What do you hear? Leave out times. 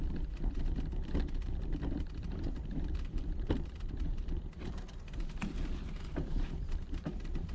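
A bicycle ridden over a rough dirt track, with frequent small rattles and knocks from the bike and steady wind rumble on the action camera's microphone.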